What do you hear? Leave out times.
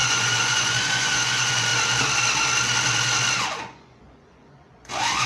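Vitamax VM 502 food processor's motor running with a steady whine as its blade minces raw beef.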